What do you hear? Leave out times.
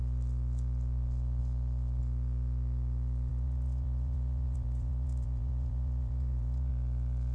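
Steady electrical mains hum: a low buzz with many evenly spaced overtones.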